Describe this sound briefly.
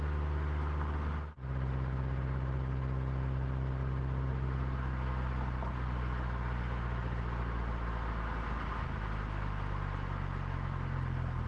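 Subaru WRX STI's turbocharged 2.0-litre flat-four engine running under way with tyre noise, heard from a microphone outside the car.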